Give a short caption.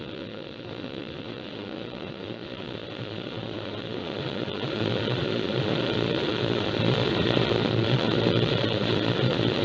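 Motorcycle engine running at road speed with wind rushing over the microphone.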